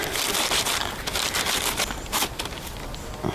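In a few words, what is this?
baking paper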